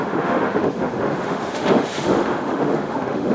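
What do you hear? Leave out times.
Gusty wind buffeting the microphone, with small waves lapping and indistinct voices.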